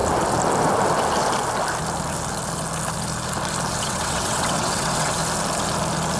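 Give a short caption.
Battered sheephead fillets sizzling steadily as they fry in hot oil in a small pan on a portable camp stove.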